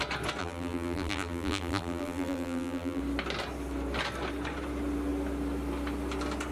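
A Cat E120B tracked excavator runs with a steady low engine rumble and a humming tone that comes and goes as the arm works. Its bucket digs in wet mud, with repeated sharp knocks and scrapes.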